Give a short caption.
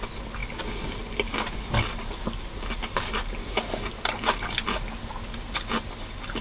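A person chewing and biting into a meal of pork chop and macaroni salad with cucumber close to the microphone, with irregular small clicks and crunches.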